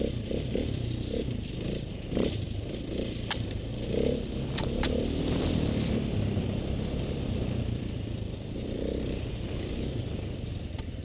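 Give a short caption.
KTM 450 dirt bike's four-stroke single-cylinder engine running under way on a rough trail, with a series of sharp knocks and clatters as the bike hits bumps and rocks.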